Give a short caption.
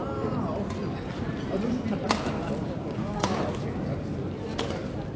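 Badminton rally: rackets striking the shuttlecock with sharp, short cracks at irregular intervals, several in a row, over the murmur of an indoor crowd.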